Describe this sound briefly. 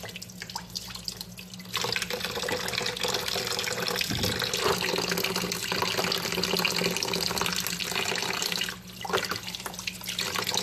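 Tap water running into a plastic basin in a sink, with hands moving through the water.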